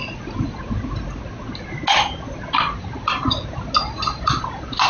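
A string of short, sharp clicks and light clinks, about eight of them in the last three seconds and irregularly spaced: small hard parts being handled, as the bit is fitted into a hammer drill and its accessories are handled.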